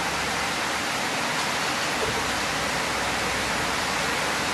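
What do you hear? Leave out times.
Heavy rain pouring down in a steady, even hiss.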